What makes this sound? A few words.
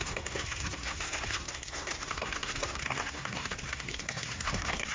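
fountain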